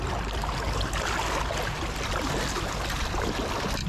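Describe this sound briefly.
Steady rush of river water with wind noise on the microphone.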